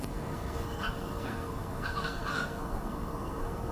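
A bird calling outdoors: a short call about a second in and a longer call around two seconds in, over a steady low rumble of background noise.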